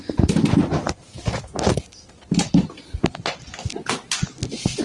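Irregular light taps, clicks and rustles on a laminate floor from a sphynx cat moving among small toys.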